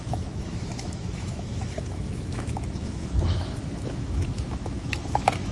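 American Pit Bull Terrier licking and chewing a piece of raw meat on concrete: wet mouth sounds with scattered small clicks, a little louder a few times.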